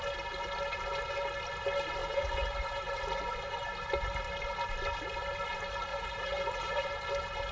Utena, Lithuania, pipe in the river
Some metallic pipe in the river. Testing new Instamic ProPlus mini recorder placed just inside the pipe.
23 October, 17:10